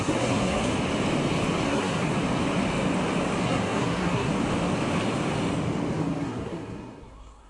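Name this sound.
train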